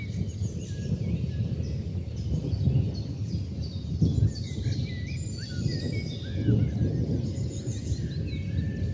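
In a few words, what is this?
birds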